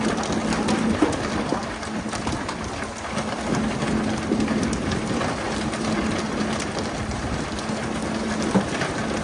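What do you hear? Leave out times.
Fishing boat at sea: a steady engine hum under a constant rushing hiss of water, with scattered knocks and slaps.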